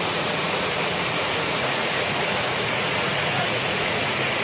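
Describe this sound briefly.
Aircraft turbine noise on the apron: a steady rushing roar with a high, steady whine over it.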